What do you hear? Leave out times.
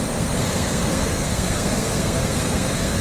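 Flooded river water rushing through the open sluice shutters and over the weir of a dam: a loud, steady rush of turbulent water.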